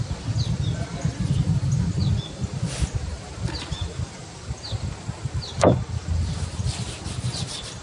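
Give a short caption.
Handling sounds while salting a raw whole pig on a rebar rack.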